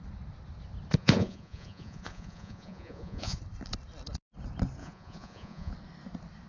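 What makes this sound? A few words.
football kicks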